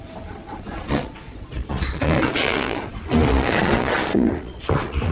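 Clothes and packaging being handled and rummaged through: irregular rustling with a few sharp knocks, the sharpest about four seconds in.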